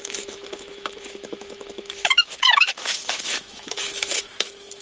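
Silicone spatula stirring and scraping chocolate pieces melting in coconut oil in a stainless steel saucepan, with a few louder scrapes about two seconds in. A faint steady hum from the induction hob runs underneath.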